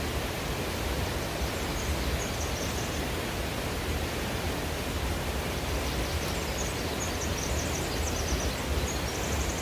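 Steady rushing noise of a nearby forest stream, with a small bird chirping faintly and high-pitched a few times, about one and a half seconds in and again over the last four seconds.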